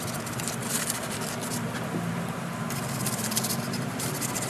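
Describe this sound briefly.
A sanding block rubbed by hand over the wooden spindles and back of a rocking chair: scratchy strokes that come in spells, with pauses between, over a steady low hum.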